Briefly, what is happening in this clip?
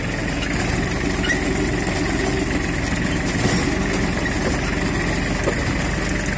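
Tractor engine running steadily while pulling a seed planter during maize sowing, with a few short sharp clicks.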